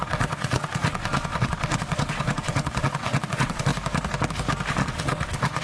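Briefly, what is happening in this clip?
Speed bag being hit in a fast, continuous rhythm: a rapid rattle of the leather bag rebounding off its wooden platform.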